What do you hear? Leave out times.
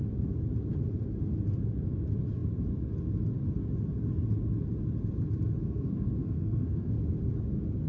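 Cabin noise of a Boeing 737-700 heard from a seat over the wing, its CFM56-7B engines at takeoff thrust.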